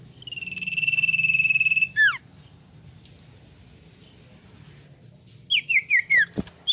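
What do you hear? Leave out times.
Common iora (cipoh) whistling.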